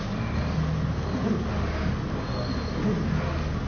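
A steady low background rumble with faint voices in it, and no distinct punch or glove impacts.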